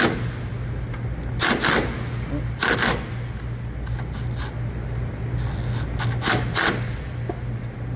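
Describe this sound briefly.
Compact cordless impact wrench driving bolts in short rattling bursts.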